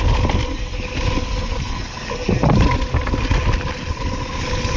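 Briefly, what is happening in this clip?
Mountain bike descending a dirt trail at speed: wind rush on the helmet camera and knobby tyre noise rise and fall with speed, broken by short knocks and rattles as the bike goes over bumps, over a faint steady hum.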